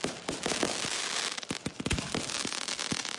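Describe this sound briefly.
Fireworks display: aerial shells bursting one after another.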